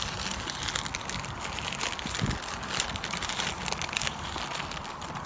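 Irregular light crackling and crinkling, many small clicks close together, with one dull thump about two seconds in.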